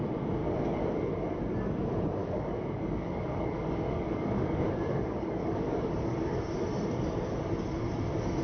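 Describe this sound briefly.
Steady running noise inside an MTR IKK-train (SP1900) passenger car travelling underground: an even rumble of wheels on rail, with a faint steady whine over it.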